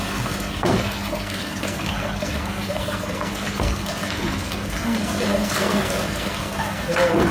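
Water running and splashing steadily, over a steady low hum, with a sharp knock about half a second in.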